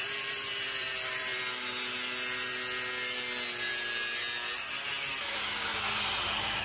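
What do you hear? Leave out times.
Electric angle grinder running without cutting: a steady motor whine with hiss.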